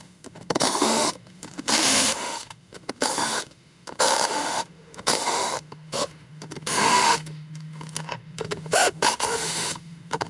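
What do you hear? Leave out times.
Craftsman cordless driver running in repeated short bursts, backing stainless-steel screws out of plastic seat base plates.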